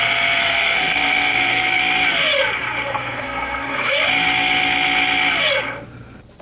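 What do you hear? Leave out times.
Turnigy brushless electric motor running from a speed controller, a whine whose pitch glides up, holds at steady steps and drops again as the speed is changed from the phone.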